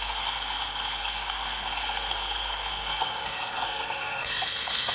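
Steady hiss from a germanium-diode noise generator amplified by two transistor stages, played through a small transistor-radio loudspeaker, with most of its energy around 2–4 kHz and a faint hum under it. A little over four seconds in there is a click, and the hiss turns brighter and slightly louder.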